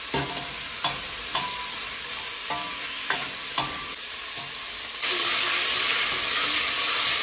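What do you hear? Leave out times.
Home cooking sounds: food sizzling in a pan while a utensil stirs and clicks against the cookware.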